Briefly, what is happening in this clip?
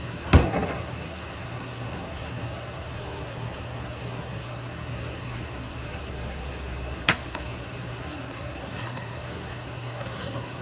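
Water boiling and bubbling in a saucepan on an induction hob, over a steady low hum.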